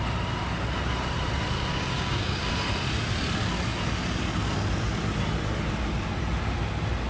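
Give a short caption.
Street traffic noise: vehicle engines running and passing in a steady rumble.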